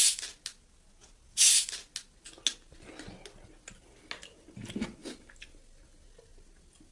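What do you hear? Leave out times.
Chewing.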